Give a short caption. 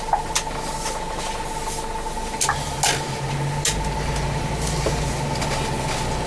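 Scania coach heard from inside the driver's cab while driving: a steady engine hum with a thin steady whine.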